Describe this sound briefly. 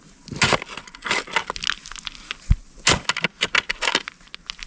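Long-handled digging hoes chopping into stony soil. The blades strike and scrape through earth and stones in short, sharp, irregular strokes.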